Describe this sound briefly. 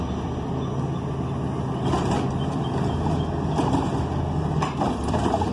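Crane Carrier (CCC) automated side-loader garbage truck working at the curb: its engine and hydraulics run steadily while the side arm grabs, lifts and dumps carts, with repeated clanks and knocks throughout.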